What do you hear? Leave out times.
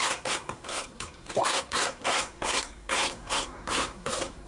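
A few clinks of a utensil against a glass jar.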